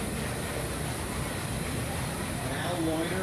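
Steady low rumble and hiss of background noise, with a voice starting to speak about two and a half seconds in.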